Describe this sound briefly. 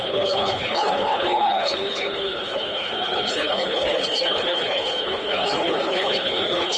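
Continuous voices, a dense steady layer throughout.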